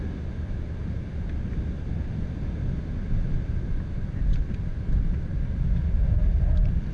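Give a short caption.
Renault Mégane RS 275's turbocharged 2.0-litre four-cylinder engine running under load from inside the cabin, over heavy road and tyre rumble.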